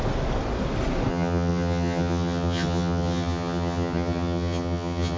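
Wind rumbling on the microphone over the steady wash of the sea against the shore rocks, with a few faint sharp ticks.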